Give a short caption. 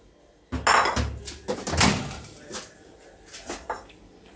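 Kenwood microwave oven's door released and opened with a few clunks and clicks.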